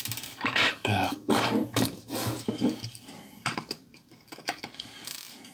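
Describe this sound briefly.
Irregular small clicks and taps of a precision screwdriver and tiny screws working on a mobile phone's metal and plastic housing.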